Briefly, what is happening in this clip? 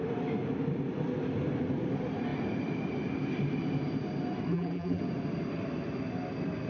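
A Moscow Metro 'Moskva' train running through the station and slowing, a dense steady rumble with faint whining tones that slowly fall in pitch.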